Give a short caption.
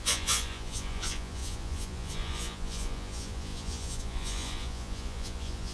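A small brush scrubbing olive oil into the carved cavities of a plaster of Paris mold, making short scratchy strokes.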